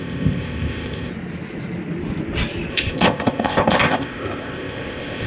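A few light knocks of wooden walking sticks against a wooden fence, bunched between two and a half and three and a half seconds in, over a steady low background.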